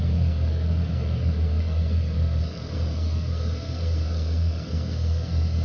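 Electric air blower keeping an inflatable bouncy castle inflated, running with a steady low hum.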